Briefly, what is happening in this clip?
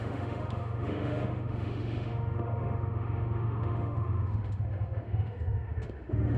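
A vehicle engine running steadily while driving over rough pasture.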